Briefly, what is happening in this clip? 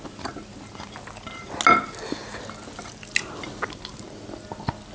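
Two people eating with their hands: quiet chewing and mouth sounds, broken by scattered short clicks and clinks of a spoon and dishes.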